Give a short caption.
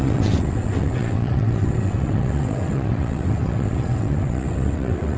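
Outdoor ambience.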